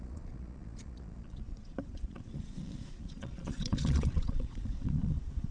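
Light splashing and handling noise as a northern snakehead is let go into shallow, muddy water at the bank, over a low rumble of wind on the microphone. There is a louder scuffle about three and a half seconds in.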